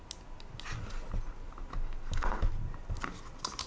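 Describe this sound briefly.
Needle-nose pliers clicking and snapping against the small plastic clips that hold two circuit boards together, as the clips are squeezed back to release the boards. The clicks are scattered.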